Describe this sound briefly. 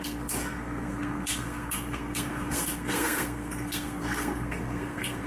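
Eating sounds at a table: chopsticks and a metal spoon clicking against bowls, with noodles being slurped and some chewing. A steady low hum runs underneath.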